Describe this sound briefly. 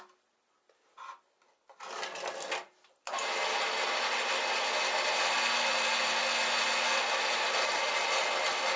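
Drill press motor running steadily, drilling a pilot hole in steel square tubing.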